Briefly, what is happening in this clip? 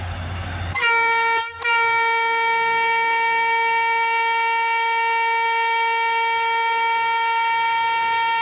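Diesel locomotive air horn sounding a short toot.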